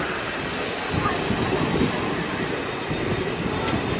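Running noise of a passenger train heard from aboard a moving coach: a steady rumble of wheels on the rails, broken by uneven knocks.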